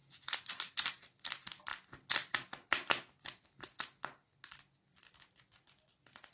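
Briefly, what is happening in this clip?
Plastic wrapping of a Kinder Joy egg being handled and stripped off.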